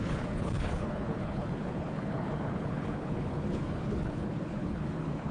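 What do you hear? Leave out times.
Inside a city bus cruising on a highway: a steady drone of the engine and road noise from the tyres.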